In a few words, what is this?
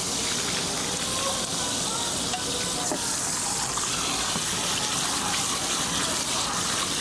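running water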